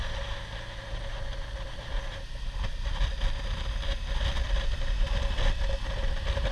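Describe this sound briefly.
Honda Deauville V-twin touring motorcycle riding along at road speed, heard from the rider's position: a steady engine hum under wind rush and buffeting.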